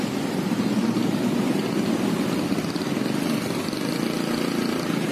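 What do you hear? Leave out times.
Steady road traffic noise, with vehicle engines running and passing on the street close by.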